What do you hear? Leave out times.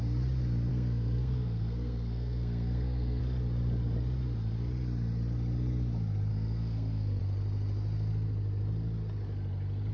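Vehicle engine running steadily, a low, even drone with small changes in pitch.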